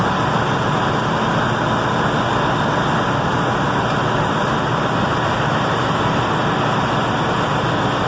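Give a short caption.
Fire apparatus engines and pumps running steadily, a constant mechanical noise with a faint steady hum in it.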